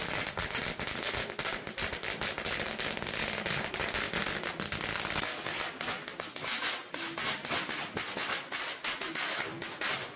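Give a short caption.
Long string of firecrackers going off in rapid, irregular, continuous popping, without a break.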